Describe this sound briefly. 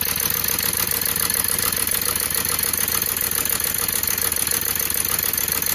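Model steam engine running steadily, turning a Stuart D10 gearbox and a No. 1 centrifugal pump, with an even mechanical running sound. Water from the pump's hose pours into a bucket.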